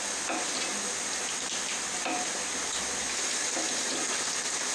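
Sweet and sour sauce sizzling and bubbling in a pan as it is stirred, with a few soft clicks of the stirring utensil against the pan. The cornflour sauce is just starting to thicken as it comes up to heat.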